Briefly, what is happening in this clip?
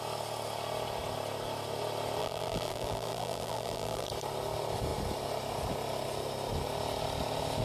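An engine running steadily.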